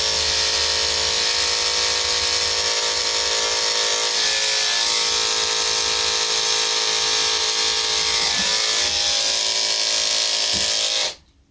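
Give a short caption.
Corded electric dog clippers fitted with a #10 blade running in a steady buzzing hum as they shave the dog's face.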